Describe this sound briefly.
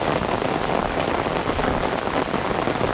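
Steady rain falling on surfaces, an even, dense patter of drops.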